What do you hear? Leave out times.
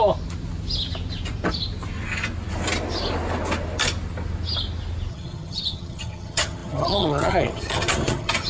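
A thin aluminum sheet being slid across metal drawer slides.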